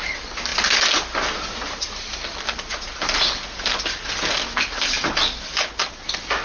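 Rustling paper and light knocks of books and magazines being handled and shifted on a stacked shelf, in short irregular bursts, the loudest about a second in.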